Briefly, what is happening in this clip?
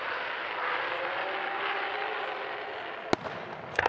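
Fireworks going off.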